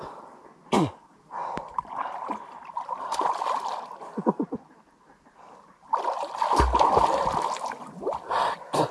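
Muddy water splashing and sloshing as swimmers move through it close by, with scattered sharp splashes and drips. There are a few brief voice sounds and a dull thump about seven seconds in.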